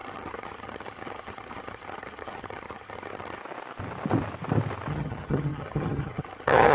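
Crackling tape-static hiss, then a run of heavy low thuds about three a second. Near the end a sudden, very loud shrill screech cuts in, falling in pitch.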